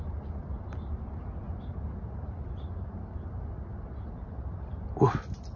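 A small dog gives one short bark about four and a half seconds in, over a steady low background rumble.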